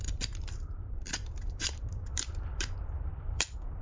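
Fixed-blade knife shaving a very dry twig: a dozen or so sharp, uneven snaps and crackles as the wood is cut, over a steady low rumble.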